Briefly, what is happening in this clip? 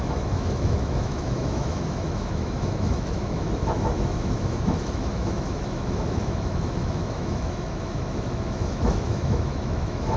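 A passenger train running along the rails, heard from inside the carriage: a steady low rumble of wheels on track.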